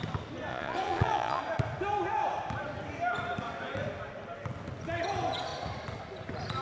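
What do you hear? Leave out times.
Basketball shoes squeaking in short, repeated chirps on a hardwood gym floor, with a basketball being dribbled and players' voices echoing in a large hall.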